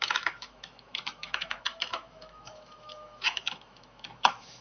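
Typing on a computer keyboard: quick runs of keystrokes with short pauses between them, and a single sharper click near the end.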